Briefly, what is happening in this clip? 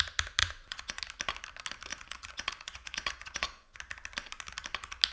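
Steady typing on a custom KBDfans Tofu65 mechanical keyboard with hand-lubed linear switches and a brass plate: a quiet, deep "thocc" keystroke sound rather than a clack or click.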